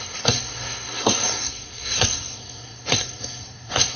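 Chopping strokes cutting through spruce branches: five sharp hits in a steady rhythm, a little under a second apart.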